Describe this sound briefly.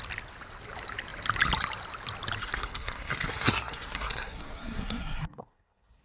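Small stream's flowing water heard underwater through a GoPro housing.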